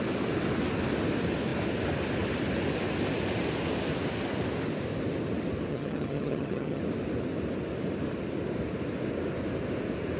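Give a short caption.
Loud, steady rushing noise of breaking surf and wind on the microphone.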